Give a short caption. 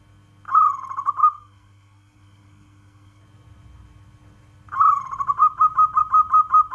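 Zebra dove (local perkutut) calling.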